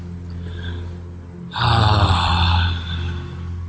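A man's long, voiced sigh, an audible exhale of about a second, starting about two seconds in, over a faint steady hum.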